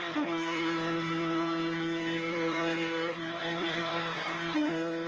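A ship's horn sounding one long, steady low blast, its pitch dipping briefly twice, with a rushing noise swelling near the middle.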